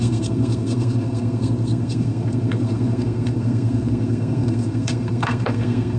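Felt tip of a flux remover pen scrubbing over solder joints on a circuit board, in faint short scratchy strokes, over a steady low hum. A few sharp clicks follow near the end.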